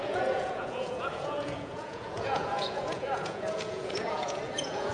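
Several voices shouting and calling over one another during a handball game, with sharp knocks of the ball bouncing on a concrete court, more of them in the second half.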